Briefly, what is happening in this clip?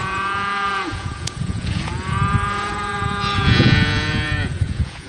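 Cattle in a herd mooing.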